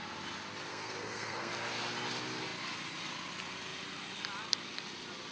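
A motor vehicle passes by out of sight: its engine hum and road noise swell to their loudest about one and a half to two and a half seconds in, then fade. There is a sharp click about four and a half seconds in.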